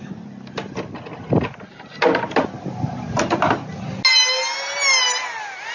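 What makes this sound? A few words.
electric planer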